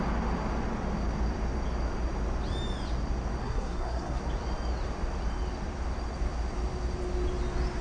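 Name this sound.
bird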